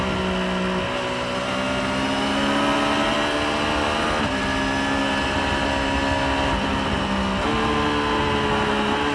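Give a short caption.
Triumph Street Triple 765RS's inline three-cylinder engine running at road speed.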